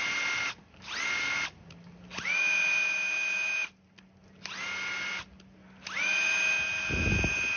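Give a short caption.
Bosch GDX18V-1600 cordless 2-in-1 impact driver/wrench with a brushed motor, run with no load.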